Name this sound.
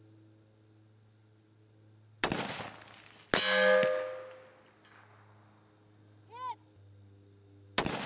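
steel target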